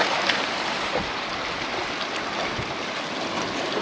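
Steady rushing noise of wind and sea, with a few faint ticks.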